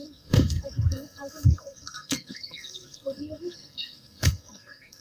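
Hand hoe being swung overhead and driven into the earth, three sharp strikes about two seconds apart, the first the loudest.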